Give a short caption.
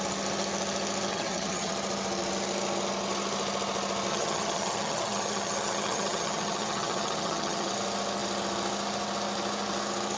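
Mercedes-Benz W196 Grand Prix car's 2.5-litre straight-eight racing engine running steadily at idle as it warms up.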